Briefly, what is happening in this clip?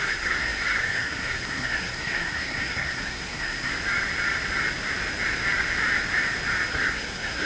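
Waterfowl calling: a continuous chatter of many calls.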